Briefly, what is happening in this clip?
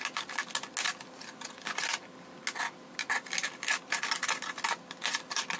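Red-handled shears snipping through the thin wall of a plastic drink bottle, with the plastic crackling and clicking in quick bursts. Between bursts come short pauses, and the cut flaps crinkle as they are bent by hand.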